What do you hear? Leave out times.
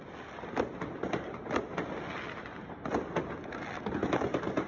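Fireworks going off all around: an irregular series of bangs and cracks over a continuous haze of more distant bursts.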